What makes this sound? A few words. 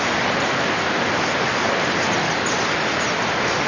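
waterfall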